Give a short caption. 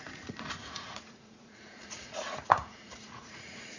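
Knife slicing between the bones of a rack of smoked baby back ribs, with light knocks of the blade on a wooden cutting board.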